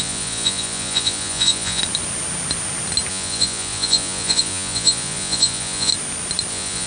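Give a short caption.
Fingernails tapping lightly on a small glass milk jug.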